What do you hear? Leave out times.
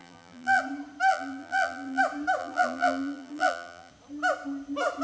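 Siamangs calling loudly as a group.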